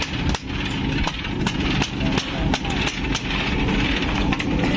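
A motor or engine running steadily, with scattered sharp clicks and knocks of metal over it.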